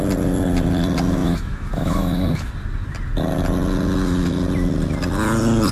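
Chihuahua growling low and steadily, its teeth bared, with short breaks about one and a half and two and a half seconds in: the warning growl of an irritated dog. A brief falling cry comes at the very start.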